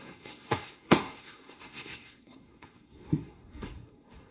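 Paper rustling as it is handled, broken by several sharp knocks and taps, the loudest about a second in.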